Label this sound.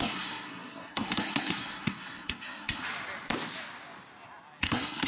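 fireworks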